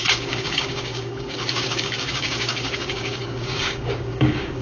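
Red pepper flakes shaken from a spice shaker jar over food: a few short scratchy shakes near the start and more soft rustling later. A single sharp knock comes about four and a half seconds in, over a faint steady hum.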